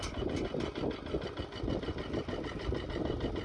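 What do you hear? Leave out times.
Small engine idling steadily with an even chugging pulse.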